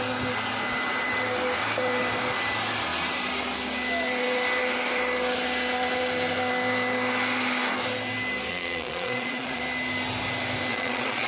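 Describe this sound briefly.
Homemade vacuum cleaner driven by a 775 DC motor and fan inside PVC pipe, switched on with a click.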